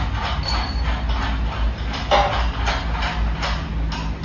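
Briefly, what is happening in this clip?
Metal clinks and knocks from a white steel desk frame and its screws being handled and fitted together.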